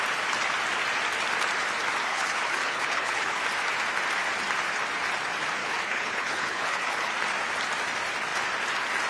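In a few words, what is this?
applause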